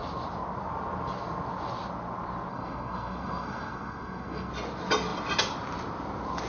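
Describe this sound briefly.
Steel stock and tools being handled on a metal bandsaw's vise and base.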